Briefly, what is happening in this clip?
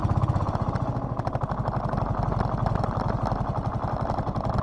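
Engine of a motorized outrigger fishing boat running with a rapid, even beat.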